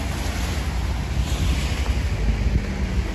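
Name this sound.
rain and car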